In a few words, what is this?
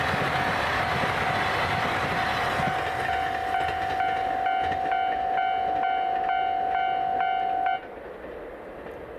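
crossing bell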